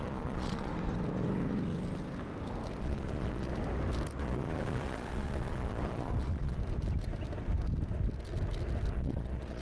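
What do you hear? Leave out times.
Wind buffeting the microphone of a camera travelling along a road, mixed with steady road noise from the moving vehicle.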